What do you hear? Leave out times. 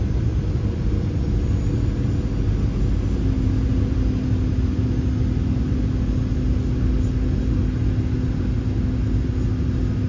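Boeing 737-800 cabin noise on descent: the steady sound of its CFM56 jet engines and the airflow.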